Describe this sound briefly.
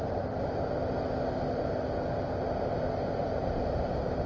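Diesel engines of farm machinery, tractors and a combine harvester, running steadily under a continuous rushing noise with a heavy low rumble.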